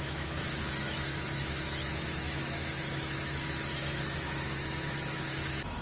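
Steady machine hum under a constant hiss, from running factory equipment; it cuts off abruptly near the end.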